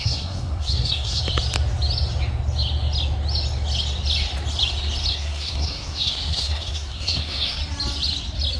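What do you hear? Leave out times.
Many small birds chirping and twittering steadily, a dense, continuous chorus of rapid high chirps, over a low steady hum.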